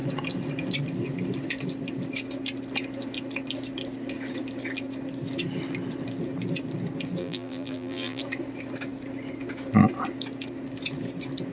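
A cat licking a paste treat from a squeeze tube: a run of small wet tongue-and-mouth clicks over a steady low hum. A short thump stands out about nine and a half seconds in.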